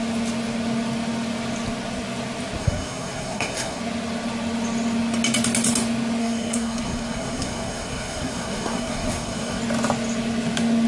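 Steady low hum of a kitchen appliance, with scattered light clicks and taps and a quick rattle of sharp clicks about five and a half seconds in, as liquid and an egg go into pancake mix in a stainless steel bowl.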